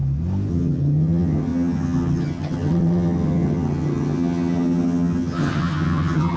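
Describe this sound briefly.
A BMW E30's engine revving up and down again and again through drift slides, heard from inside the cabin.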